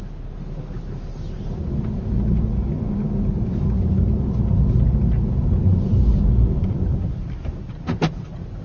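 A car heard from inside the cabin as it pulls away and drives: a low engine and road rumble that grows louder a couple of seconds in, then eases off. Near the end there is one short, sharp sound.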